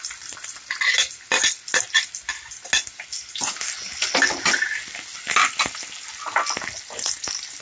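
Chopped onions sizzling in hot oil in an aluminium pressure cooker, loudest at the start as they hit the oil and then settling to a low sizzle. A steel ladle scrapes and clinks against the pot many times as the onions are stirred.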